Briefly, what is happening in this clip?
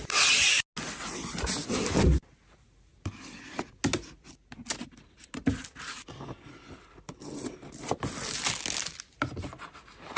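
Packaging being opened by hand: cardboard box flaps rubbing and plastic shrink-wrap being torn and crinkled off, in irregular bursts of tearing and rustling.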